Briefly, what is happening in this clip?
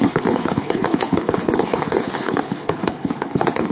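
Fireworks display at full barrage.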